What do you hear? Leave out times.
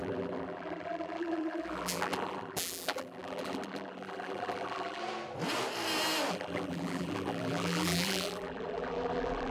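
Racing car engines heard from onboard, pitch climbing in steps through the gears and dropping on downshifts.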